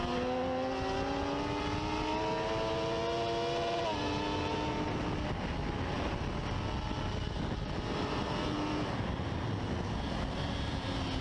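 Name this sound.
motorcycle engine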